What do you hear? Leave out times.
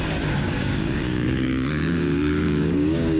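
KTM dirt bike engine revving up and down again and again as the rider accelerates, shifts and rolls off around a motocross track.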